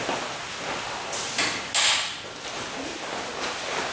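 A single sharp click about halfway through: the room's wall light switch being flipped off. A short rustle of movement comes just before it.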